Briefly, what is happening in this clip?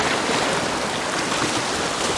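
Ocean surf washing over a rocky shoreline.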